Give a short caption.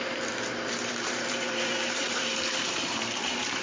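Dyson vacuum cleaner switched on.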